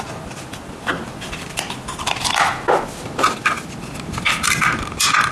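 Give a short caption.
Hands unpacking small accessories: clear plastic bags rustling and crinkling, with scattered clicks and taps as small parts are picked up and set down on a table.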